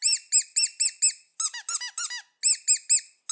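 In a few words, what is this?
squeaks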